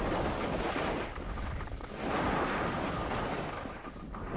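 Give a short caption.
Wind rushing hard over the microphone of a skier on a fast descent, loud and surging up and down.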